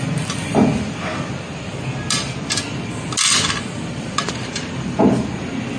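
Light clicks and taps of small plastic and wooden beads against each other and a ceramic plate while beads are threaded onto a string, the sharpest click a little past halfway, with a couple of soft thumps of handling.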